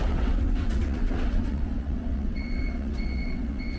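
Subway train door-closing warning: three short beeps at the same pitch, evenly spaced, starting a little past halfway, over a steady low rumble.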